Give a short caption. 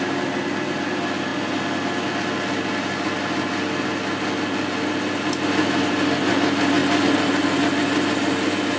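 Boxford metal lathe running with a steady hum while a grooving tool cuts a groove into the spinning part.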